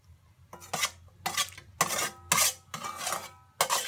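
Cooking utensil clattering and scraping against the strainer of drained elbow macaroni, about six knocks with a ringing tone.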